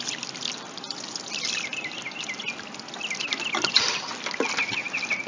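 Water pouring and trickling from the spout of a plastic watering can onto sand, lightly watering in a freshly planted Bermuda grass plug.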